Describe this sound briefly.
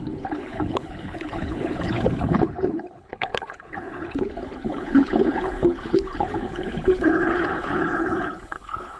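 Water gurgling and rushing around a camera held underwater while snorkelling.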